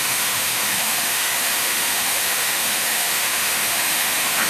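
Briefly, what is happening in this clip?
Horizontal band sawmill running, its band blade sawing lengthwise through a large timber slab as the carriage travels along the rails: a steady, even noise.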